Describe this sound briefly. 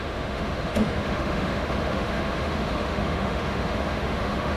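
Fire trucks' diesel engines running steadily at idle.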